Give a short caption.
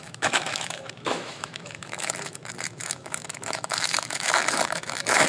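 Clear plastic wrapper on a trading-card pack crinkling and crackling as hands tear it open and handle the cards inside, in dense uneven bursts.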